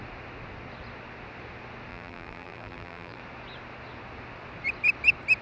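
Osprey giving four short, loud chirping calls in quick succession near the end, over a steady background hiss.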